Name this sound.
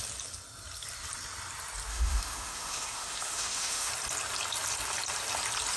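deep frying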